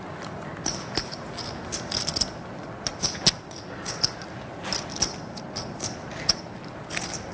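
Clay poker chips clicking and clacking as a player riffles and shuffles a stack in his hands while deliberating over a call: irregular sharp clicks, about a couple a second, some in quick little runs.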